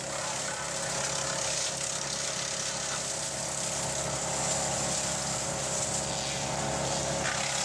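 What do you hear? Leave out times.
A small engine running steadily at a constant speed, without revving.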